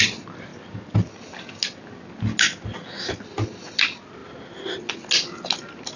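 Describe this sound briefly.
A person eating rice and mutton curry by hand, close to the microphone: chewing, with many short, sharp mouth clicks and smacks.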